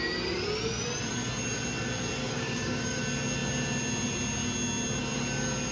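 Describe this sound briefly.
Sharp SV-4328SX CNC vertical machining center running through a demonstration cycle, its table traversing.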